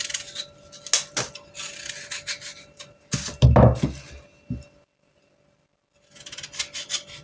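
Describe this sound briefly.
A thin plastic bag rustling and crinkling in several short spells as chunks of raw pumpkin are cut and dropped into it. Sharp clicks of a knife on the pumpkin and the wooden cutting board come between them.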